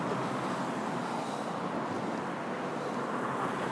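Steady street traffic noise from passing cars, an even hum with no separate events.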